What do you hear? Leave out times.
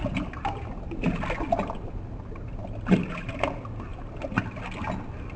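A German shorthaired pointer lapping water from a stainless steel bowl.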